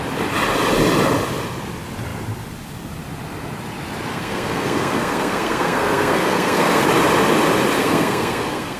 淺水灣海濱公園, 三芝區後厝里, New Taipei City - the waves
Aircraft flying through, Sound of the waves
Zoom H2n MS+H6 XY
15 April 2016, ~07:00